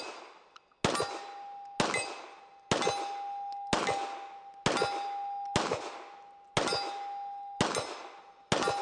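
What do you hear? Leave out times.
Pistol fire from a SIG P320 at steel targets, with many shots answered by the steel plate ringing.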